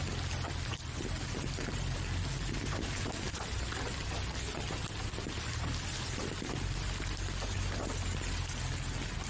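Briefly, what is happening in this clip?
Light rain on a window: many separate drops tick and tap irregularly on the glass over a steady soft hiss, with a low steady hum underneath.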